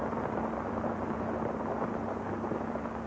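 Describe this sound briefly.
Hooves of galloping horses as a dense, steady rumble of close-set knocks, heard through the hiss and steady low hum of an old film soundtrack.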